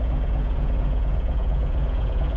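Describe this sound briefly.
Fishing boat's engine running steadily, a low even hum with a fine regular beat.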